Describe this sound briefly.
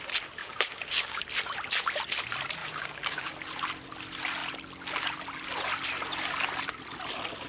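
Water splashing and trickling around a wicker basket of small live river fish, with a dense crackle of the fish flapping against each other and the wicker.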